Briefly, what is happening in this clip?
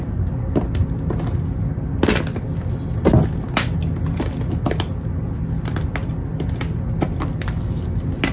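Dyed and dried chalk blocks crumbled and snapped apart by hand: dry crunching with scattered sharp cracks.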